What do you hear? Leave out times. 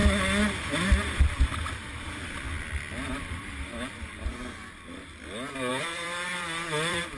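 Motocross bike engine revving hard, its pitch climbing and dropping back again and again as the rider works the throttle round the track. Wind rumbles on the on-board microphone.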